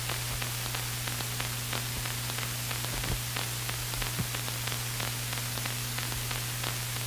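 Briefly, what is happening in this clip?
Steady hiss and low hum of an old film soundtrack with no sync sound, with faint scattered clicks and pops.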